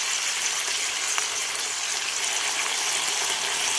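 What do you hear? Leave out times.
Smoked back bacon sizzling in hot sunflower oil in a frying pan on a Trangia alcohol stove.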